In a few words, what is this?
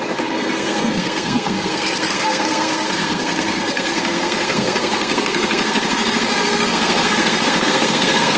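power tiller engine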